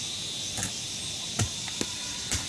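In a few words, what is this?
digging tool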